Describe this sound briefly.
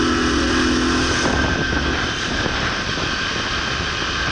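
Motorbike engine running at a steady cruising speed, heard from the rider's seat, its pitch drifting only slightly, over a heavy low rumble of wind on the microphone.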